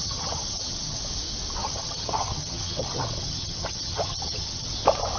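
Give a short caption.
Steady high chorus of crickets, with faint irregular splashes from a hooked catfish being reeled in at the water's surface.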